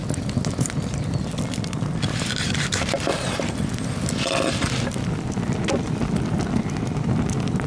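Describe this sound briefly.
A sandwich of toasted bread being handled and pressed on a cast-iron griddle, with a few sharp clicks and taps.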